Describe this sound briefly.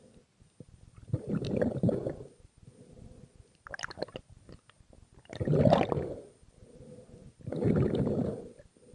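A spearfisher breathing hard through a snorkel, heard through an underwater camera housing.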